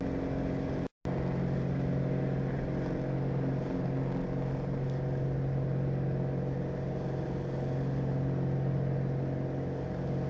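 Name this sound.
airplane engine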